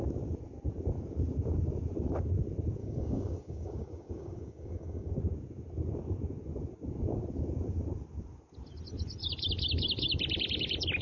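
Wind buffeting the microphone with an uneven low rumble. From about nine seconds in, a bird sings a fast trill of high notes that steps downward in pitch.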